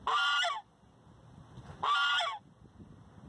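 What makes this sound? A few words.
goose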